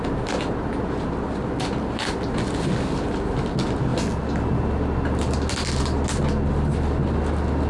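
Crinkling and rustling of a parcel's plastic and paper packaging handled by gloved hands, in irregular sharp crackles, loudest around five and a half seconds in.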